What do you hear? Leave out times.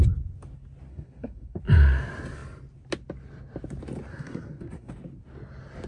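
A plastic trim removal tool clicking and scraping as it pries at a tight plastic interior trim panel, in short bursts with pauses.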